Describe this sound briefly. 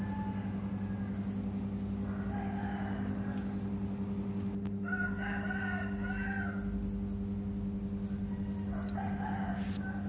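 A steady high-pitched, pulsing insect trill like a cricket runs over a low steady hum. A few short calls break in.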